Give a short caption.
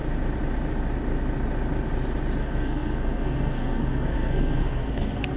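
Mercedes-Benz Citaro city bus's rear-mounted diesel engine idling steadily while the bus stands at a stop, with a steady high whine over the low engine hum.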